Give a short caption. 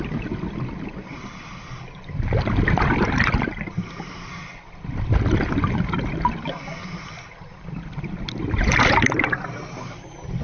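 Scuba divers breathing through their regulators underwater.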